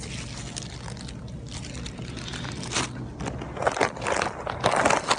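Rustling and scraping handling noise right at the microphone, getting busier over the last couple of seconds, over a steady low hum.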